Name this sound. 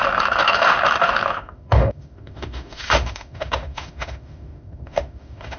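kitchen sounds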